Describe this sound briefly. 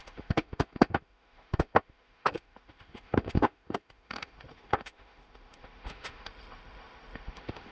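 Irregular metallic clinks and knocks of hand tools and shifter parts being handled and set down on a workbench while a Subaru STI shifter is assembled.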